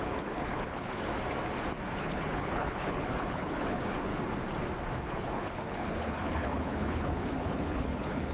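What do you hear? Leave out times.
Boeing 777-200's jet engines running at high power as the airliner rolls along a wet runway: a loud, steady rush.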